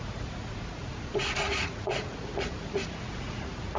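Marker drawing on paper: a handful of short, quick strokes that begin a little over a second in.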